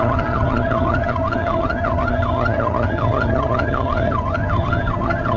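Emergency vehicle siren in a fast yelp, its pitch sweeping up and down about three times a second, over a steady low hum.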